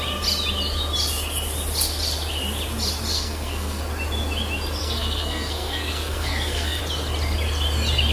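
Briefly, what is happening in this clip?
Small birds chirping and twittering over a steady low rumble.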